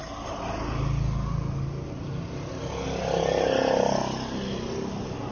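A motor vehicle passing by on the street, its engine sound swelling and fading, loudest about three and a half seconds in.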